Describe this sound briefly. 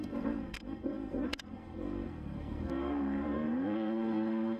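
Enduro motorcycle engine ridden hard on a rough dirt track, its pitch rising and falling over and over as the throttle is opened and closed and the gears change, heard from the rider's helmet camera.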